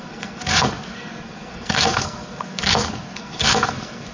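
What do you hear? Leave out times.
Chef's knife finely dicing an onion on a plastic cutting board.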